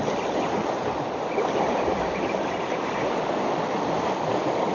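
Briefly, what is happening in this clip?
Sea surf washing against a rocky shore, swelling and easing, with wind.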